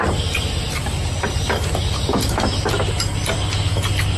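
Light, irregular clicks and taps of utensils and dishes at a meal, over a steady low hum.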